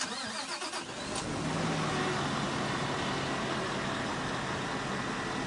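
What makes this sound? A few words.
truck engine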